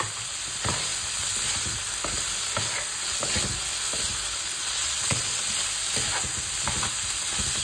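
Chicken and mushrooms sizzling in a frying pan as they are stirred, with a utensil making irregular knocks and scrapes against the pan. The mushrooms, used from frozen, have let out water, which is being fried off so the pieces brown.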